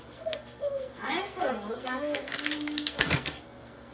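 Indistinct talking voices, then one loud, sharp knock with a low thud a little after three seconds in.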